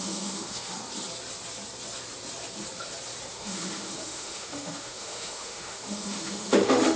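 Kitchen faucet running into a stainless steel sink as hands are washed under it: a steady hiss of water, with a brief louder sound about six and a half seconds in, and the water stops right at the end.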